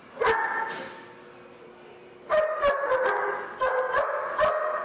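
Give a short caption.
A dog barking in groups.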